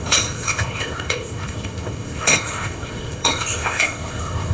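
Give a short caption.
A metal spoon clinking against a bowl while slowly mixing cubes of raw cod, about six sharp, irregular clinks over a low, steady hum.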